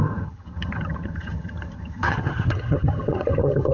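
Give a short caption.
Muffled underwater sounds heard through a camera housing: a run of sharp knocks and clatters from the speargun.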